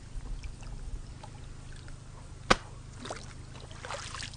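Small boat sitting on the water: a steady low rumble, with one sharp knock against the boat a little under three seconds in, then two short high-pitched squeaks.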